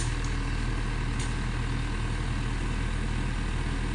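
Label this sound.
excavator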